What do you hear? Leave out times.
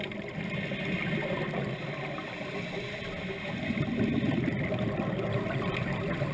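Muffled underwater noise heard through a waterproof camera housing.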